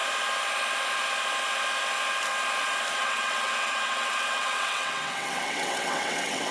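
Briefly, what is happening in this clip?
Milling machine drilling out a hole in a metal block with twist drills under flood coolant: the spindle runs with a steady whine while the drill cuts and throws swarf. The hole is being opened up toward about 0.87 inch before boring.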